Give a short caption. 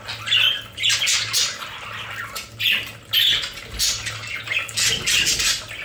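A flock of budgerigars chattering and squawking, with many short high-pitched chirps coming in busy clusters, and wings flapping now and then.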